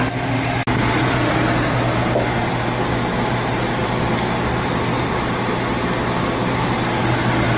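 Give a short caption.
Pot lid clinking against a cooking pot as it is handled and set in place.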